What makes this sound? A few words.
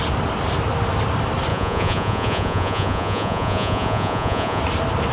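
mushroom brush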